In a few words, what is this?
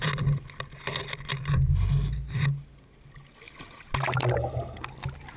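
underwater camera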